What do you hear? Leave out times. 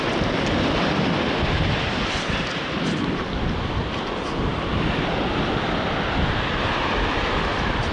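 Shallow surf washing in over wet sand, with wind buffeting the microphone.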